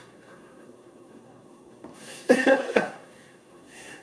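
A short burst of laughter about two and a half seconds in, lasting about half a second, over a steady low hum.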